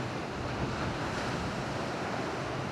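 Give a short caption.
Ocean surf breaking and washing in a steady hiss.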